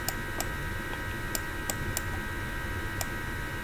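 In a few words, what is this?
computer mouse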